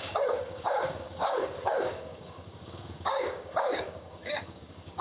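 A Rottweiler barking aggressively in a lunging stance: about eight loud, short barks in uneven clusters.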